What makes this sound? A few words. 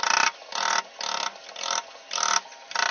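hammer and chisel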